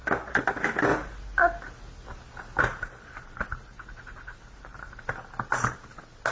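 Hands handling stamping supplies on a desk: a series of sharp clicks, taps and knocks as an ink pad and a clear acrylic stamp block are picked up and put down.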